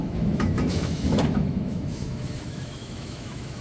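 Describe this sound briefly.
Kitchen-towel rewinding line running.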